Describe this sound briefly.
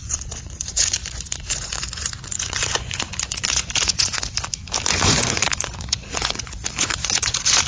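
Foil wrapper of a Topps baseball card pack being torn open and crinkled in the hands.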